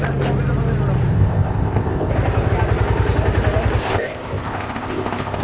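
A motor vehicle engine running with a low, rapid throb, which drops noticeably in level about three and a half seconds in. Voices are heard over it.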